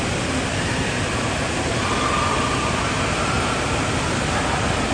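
Steady rush of water from an indoor splash pad's fountains and spray jets falling into a shallow pool.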